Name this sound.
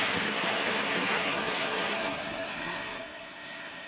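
helicopter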